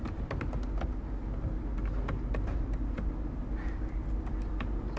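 Computer keyboard keys clicking as words are typed, in quick irregular runs with short pauses, over a steady low hum.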